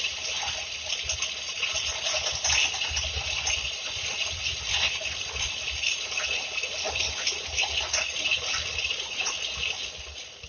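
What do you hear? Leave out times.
Water gushing and splashing steadily as the bore-well column pipe is hoisted.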